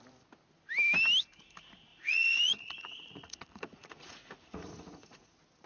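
A bird calling twice: two loud, rising whistled calls about a second apart, the second ending in a short steady note.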